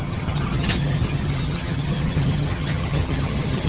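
Steady low rumble of an ED9M electric multiple unit running, heard inside the driver's cab, with a sharp click at the start and another about a second in, and a faint high whine from then on.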